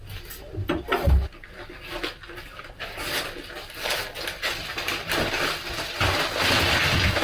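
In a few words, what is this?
shopping bags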